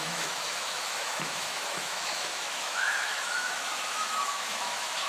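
Water falling as rain from overhead cloud props into a flooded floor, a steady splashing patter. A faint wavering high tone comes in during the second half.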